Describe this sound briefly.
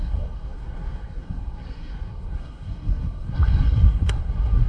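Wind rumbling on the microphone over the rustle of fishing tackle being handled.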